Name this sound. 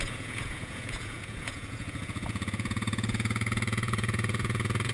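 quad bike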